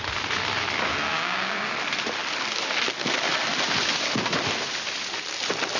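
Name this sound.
chainsaw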